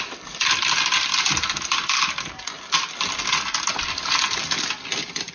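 A plastic bag crinkling and rustling in irregular bursts as mini marshmallows are poured from it into a saucepan of melted butter, with light pattering as they drop in.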